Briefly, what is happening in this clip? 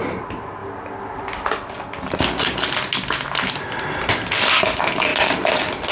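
Crimped wrapper of a 2021 Topps Opening Day baseball card pack crinkling and tearing open in the hands.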